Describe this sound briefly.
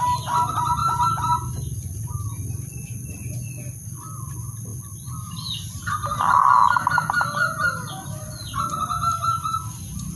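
Male zebra dove cooing: repeated phrases of fast, rippling trilled coos, some ending on a lower held note, with pauses between phrases.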